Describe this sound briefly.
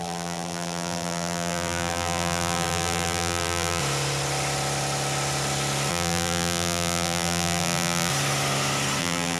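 A fishing boat's inboard engine running steadily at an even speed.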